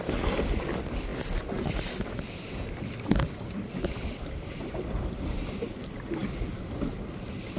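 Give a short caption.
Wind buffeting the microphone over choppy lake water lapping at a boat's hull.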